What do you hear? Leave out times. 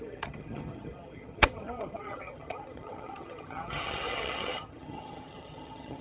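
Metal-on-metal latching of a surface-supplied diving helmet onto the diver's neck ring.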